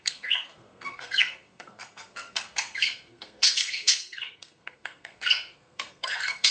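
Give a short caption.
Pet budgerigars chattering and squawking.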